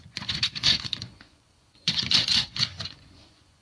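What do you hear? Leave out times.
Hard plastic toy-robot parts of the DX Pato Kaiser clicking, rattling and snapping into place as vehicle pieces are fitted onto its arms. The clicks come in five quick clusters separated by short pauses.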